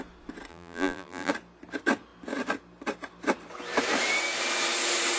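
A flat metal scraper blade rasps over hardened old plaster in short strokes, about two a second, chipping it loose. About three and a half seconds in, a vacuum cleaner starts up and runs with a steady loud hiss, sucking up the chips.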